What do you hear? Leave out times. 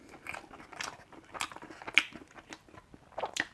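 Close-up eating sounds: crisp, crunchy chewing of kimchi, broken by a few louder slurps of noodle-soup broth drunk from the bowl.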